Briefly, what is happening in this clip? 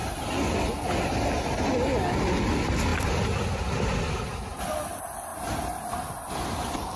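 River water rushing over a shallow riffle and a low dam spillway: a steady wash, with some wind noise on the phone microphone.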